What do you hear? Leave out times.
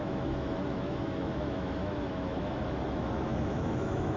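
Dash 8-Q400 turboprop engines and propellers droning steadily, heard from inside the cabin while the aircraft rolls on the ground.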